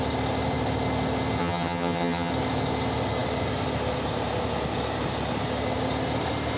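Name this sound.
crane engine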